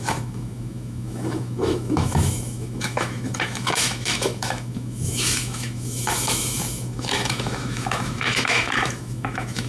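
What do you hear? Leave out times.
A cardboard flashlight box and its white card inner box being opened and unpacked by hand: irregular rustling, scraping and sliding of card and paper, with a few louder, sharper handling noises.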